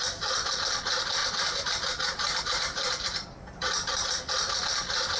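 A rapid, even clatter of clicks in two runs, with a short break about three seconds in.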